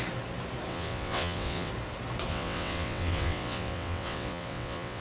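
A spoon stirring ground-beef meat sauce in a stainless steel pan, scraping and clinking against the pan several times, with a couple of sharper metallic clinks.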